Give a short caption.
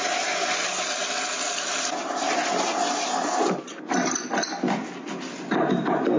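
A small bristle brush scrubbing plastic sink-drain parts.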